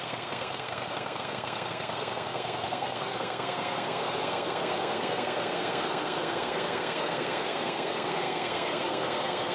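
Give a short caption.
Harley-Davidson CVO Softail Convertible's Twin Cam 110 V-twin engine idling steadily, with a fast, even pulsing.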